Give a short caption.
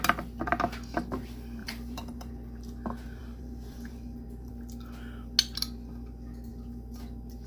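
Scattered light clicks and taps of a bottle of barbecue sauce knocking against a small plastic container as the thick sauce is poured and shaken out.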